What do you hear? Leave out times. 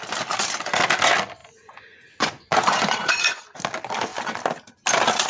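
Art supplies clattering as they are rummaged through by hand in a plastic basket: plastic paint palettes, brushes and paint tubes knocking and rattling together. The clatter comes in several stretches that start and stop abruptly.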